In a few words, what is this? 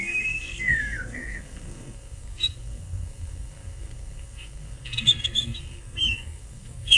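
whistle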